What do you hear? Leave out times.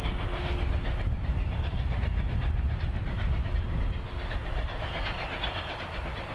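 Steam locomotive working toward the listener, its exhaust a steady low rumble.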